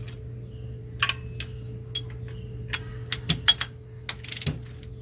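Ratchet of a click-type torque wrench clicking as the thermostat housing bolts are tightened toward 200 inch-pounds: scattered single clicks, then a quick run of clicks about four and a half seconds in. A steady low hum runs underneath.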